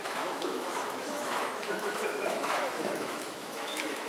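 A horse's hoofbeats at a trot on the sand footing of an indoor arena, with voices in the background.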